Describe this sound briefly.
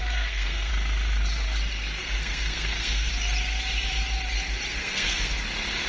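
Motor vehicle engines running, with a few rises and falls in pitch, over a heavy constant low rumble.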